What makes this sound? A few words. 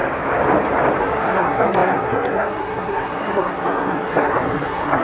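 jet aircraft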